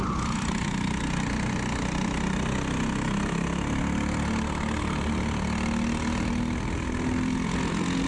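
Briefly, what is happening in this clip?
Briggs & Stratton LO206 single-cylinder four-stroke kart engines at racing speed, the engine note rising and falling as the karts accelerate and lift through the corners, over a steady rush of wind noise.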